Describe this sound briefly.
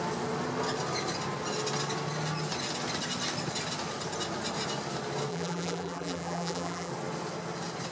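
Heuliez GX417 city bus heard from inside while under way: a steady engine and driveline drone whose tone slowly rises and falls in pitch as the bus speeds up and slows. Seats and interior panels rattle and click throughout.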